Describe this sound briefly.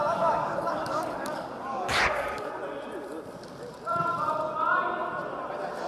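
Men's indistinct shouts and chatter in a large echoing indoor hall during a game of football.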